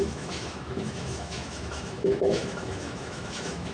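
Marker pen writing on a whiteboard: faint strokes, with two short, sharp squeaks a little over two seconds in.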